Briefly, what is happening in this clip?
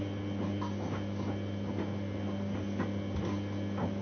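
Samsung WF80F5E0W4W front-loading washing machine in its wash phase: the drum tumbles soapy laundry with sloshing and splashing.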